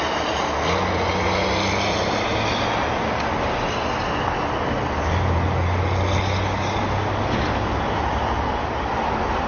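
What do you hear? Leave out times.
Electric passenger train passing close by at speed.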